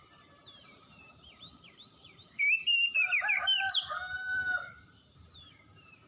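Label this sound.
magpie-robin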